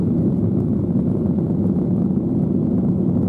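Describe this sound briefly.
Cabin noise inside a Boeing 737-800 during takeoff: its CFM56-7B turbofan engines at takeoff thrust, heard through the fuselage as a steady, deep rumble, as the jet leaves the runway and climbs.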